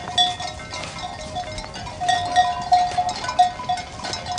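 Bells on a grazing flock of sheep clinking and ringing irregularly, several bells overlapping.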